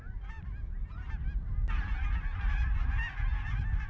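A large flock of snow geese calling overhead, many short high-pitched honks overlapping. About two seconds in the calling abruptly becomes a dense, louder chorus, over a low wind rumble on the microphone.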